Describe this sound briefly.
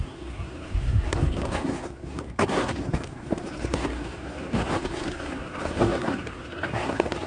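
Associated Electrics Element Trailrunner RC crawler driven in short, irregular spurts, its electric motor and drivetrain whining under throttle, with scraping and knocking as it works over rough ground.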